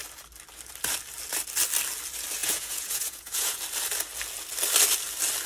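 Tissue paper wrapping crinkling and rustling as a package is unwrapped by hand, in irregular crackles that grow louder toward the end.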